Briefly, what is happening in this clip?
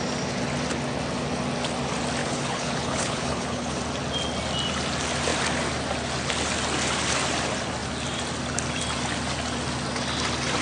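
Motor of a small boat running steadily under way at an even pitch, over a steady rush of water and wind.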